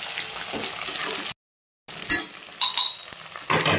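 Sliced elephant apple sizzling in hot oil in an aluminium kadai, stirred with a steel spatula that scrapes and clinks against the pan. The sound cuts out completely for about half a second midway; after it the sizzle is fainter, with a few sharp clinks, one ringing briefly, and a louder scrape near the end.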